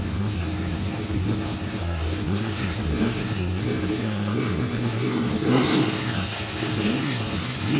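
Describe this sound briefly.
Supercharged V8 of a first-generation Chevrolet Camaro running and being revved over and over in quick blips. A high whine rises and falls with each rev.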